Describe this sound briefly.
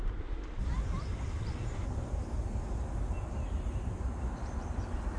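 Outdoor street ambience: a steady low rumble of road traffic.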